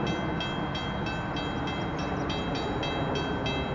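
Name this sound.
crossing bell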